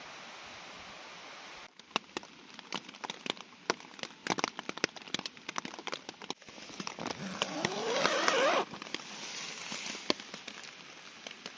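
Raindrops tapping irregularly on a tent's flysheet, after a steady hiss of rain at first. A loud rising whoosh comes about seven and a half seconds in and cuts off suddenly.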